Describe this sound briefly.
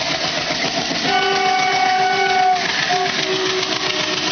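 ALCO-design WDM-3D diesel locomotive running through with its multi-tone horn sounding.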